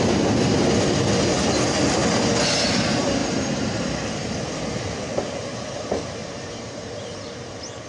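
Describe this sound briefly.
A Chichibu Railway electric commuter train on the move.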